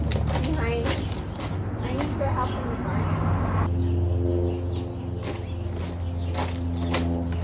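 Indistinct distant voices over a steady low hum.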